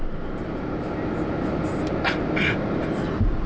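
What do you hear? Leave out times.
Car cabin noise while driving: a steady low road and engine rumble, with a few short clicks.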